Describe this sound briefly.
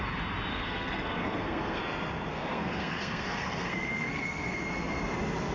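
Boeing 747-400 on final approach.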